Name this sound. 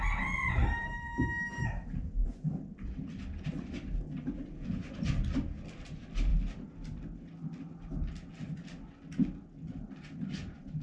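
rooster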